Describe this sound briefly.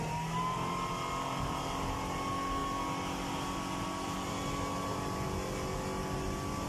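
Honda 225 V6 four-stroke outboard running at high revs.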